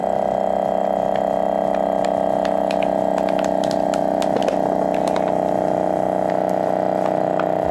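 CASO FastVac 500 vacuum sealer's pump running with a steady hum as it draws the air out of a bag holding an empty aluminium drink can. Scattered crackles come from the bag and the can crumpling under the vacuum: even on the gentle setting the suction crushes the can.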